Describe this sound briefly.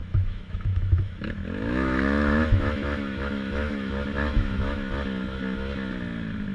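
Youth racing quad's engine revving up and down with quick throttle blips over a rough trail, along with rattling knocks.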